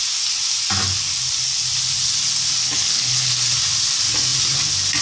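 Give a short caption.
Diced beetroot sizzling in hot oil in a frying pan, with scattered clicks and scrapes of a spatula stirring it.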